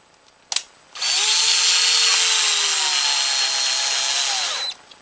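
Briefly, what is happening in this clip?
LG cordless drill-driver driving a screw that fastens a touch-switch plate to the wall.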